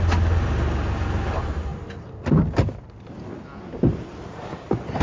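A Pontiac Aztek's engine runs with a steady low hum and is switched off about one and a half seconds in. About half a second later comes a loud sharp clunk, then a few softer knocks and clicks as the driver's door is opened.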